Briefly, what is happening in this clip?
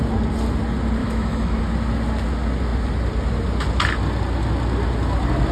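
Fire apparatus diesel engine running steadily with a constant hum, driving the pump that feeds the hose line.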